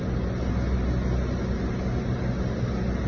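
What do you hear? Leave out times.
Stick (shielded metal arc) welding on a large steel pipe's girth weld: the arc hisses and crackles steadily without a break. A steady engine hum runs underneath.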